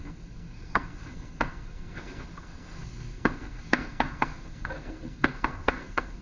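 Chalk tapping and ticking against a blackboard as a line of text is written: a few scattered sharp taps at first, then quicker runs of ticks from about three and a half seconds in.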